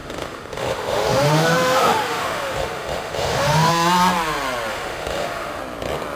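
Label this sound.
chainsaw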